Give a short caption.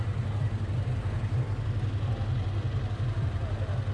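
Motorcycle engine idling steadily in street traffic.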